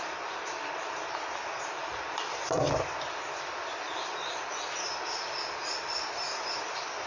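A light click and then a single sharp knock about two and a half seconds in, from the glass vase being handled and bumped as ribbon is pressed around its base, over a steady low hiss.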